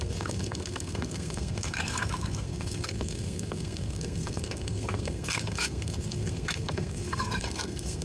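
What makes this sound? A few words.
frying pan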